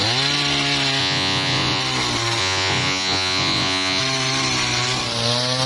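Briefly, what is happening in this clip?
Homemade engine-driven circular saw cutting through a hardwood log.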